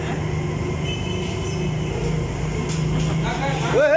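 A steady low mechanical hum, with a man's voice coming in near the end.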